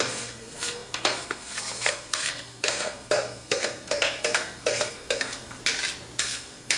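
A utensil clinking and scraping against ceramic bowls as beaten egg whites are scraped out of one bowl into the cake batter: a regular series of short knocks, about three a second.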